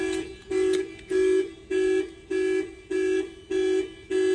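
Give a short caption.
A sharp knock on the car window sets off the newly installed Clifford alarm's shock sensor.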